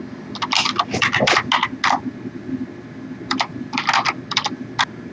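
Computer keyboard typing in two short, uneven runs of keystrokes, with a pause of about a second and a half between them.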